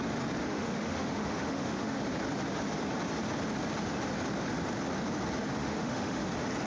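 Loud, steady drone of small racing engines running, with no distinct changes.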